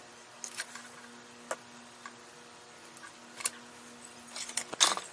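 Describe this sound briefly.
Scattered light clicks and taps of small tools and parts being handled on a workbench during soldering, over a faint steady hum.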